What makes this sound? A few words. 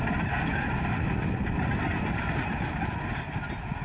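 bulldozer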